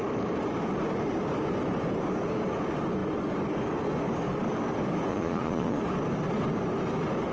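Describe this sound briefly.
Interior of a Soviet-type 81-714 metro car running steadily at speed through a tunnel: a continuous loud rumble of wheels on rail and running gear.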